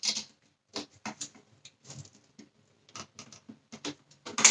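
Irregular small clicks and scratches of a screwdriver tip working against a tiny screw in the plastic cyclone unit of a Dyson Cinetic Big Ball vacuum cleaner. The screwdriver only roughly fits the small Torx screw head. There is one louder rustling burst near the end.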